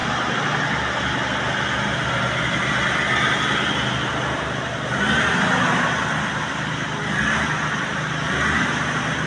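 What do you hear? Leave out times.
Road traffic.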